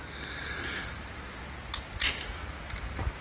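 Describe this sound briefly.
A few sharp metallic clicks from a .22 LR pistol being worked by hand.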